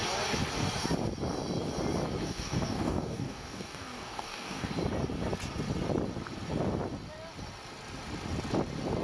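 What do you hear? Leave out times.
A standing narrow-gauge steam locomotive, Durango & Silverton No. 473, hissing steam, mixed with the chatter of a crowd around it.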